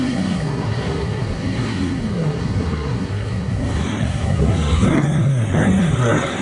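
A crowd of motorcycles running together, their engines being revved up and down over and over, many revs overlapping and growing denser and louder in the second half.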